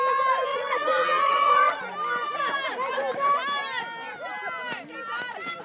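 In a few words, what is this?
crowd cheering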